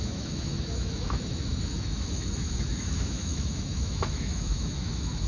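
Evening chorus of crickets and other insects, a steady high shrill, over a steady low rumble.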